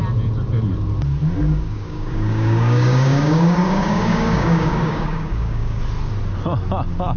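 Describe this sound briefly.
Volkswagen Golf Mk6 GTI's turbocharged 2.0-litre four-cylinder, heard from inside the cabin, accelerating hard through the gears in several pulls. Its pitch climbs in each gear and drops sharply at each quick upshift.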